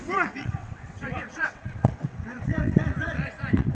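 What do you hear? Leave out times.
Players' voices calling out across a football pitch during play, heard at a distance, with a few sharp knocks.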